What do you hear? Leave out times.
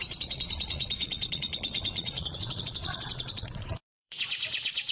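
Songbird tutor recording: one long, very fast, high-pitched trill at a steady pitch.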